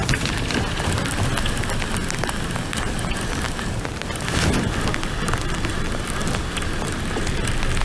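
Light rain falling: a steady hiss of drops on the water, with scattered sharp ticks of single drops landing close to the microphone.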